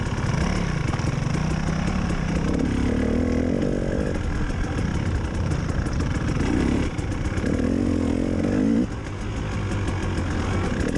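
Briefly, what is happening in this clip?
Dirt bike engine running on the move, revving up in several bursts as the throttle is opened and eased off, over a steady noisy hiss.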